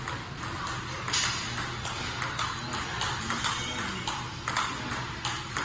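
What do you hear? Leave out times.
Table tennis rally.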